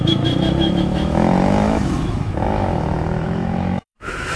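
Motorcycle and car traffic running, with a rapid high beeping in the first second that fades out. The sound cuts out abruptly about four seconds in.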